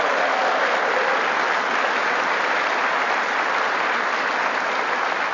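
Large audience applauding steadily, a dense even clatter of many hands that holds at one level and ends as the speaker resumes.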